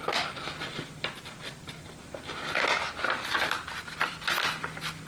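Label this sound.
paper rustling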